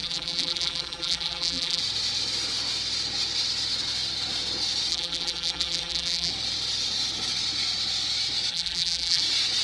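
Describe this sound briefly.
Dustless (wet abrasive) blasting nozzle spraying a water-and-grit slurry against a boat hull to strip its paint: a loud, steady, high hiss, over a low, steady engine hum.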